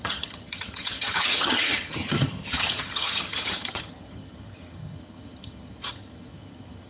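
Thin plastic wrapper crinkling and tearing as a stick of cheese is unwrapped by hand, for about four seconds, then it goes quiet apart from one faint click.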